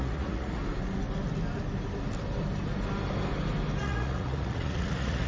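Tram running along its rails: a steady low rumble of motor and wheels, with a brief higher-pitched tone about three and a half seconds in.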